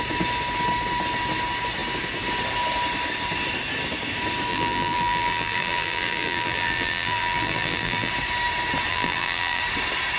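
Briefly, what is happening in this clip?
Freight cars of a long train rolling past on a curve, with a steady rumble of steel wheels on rail.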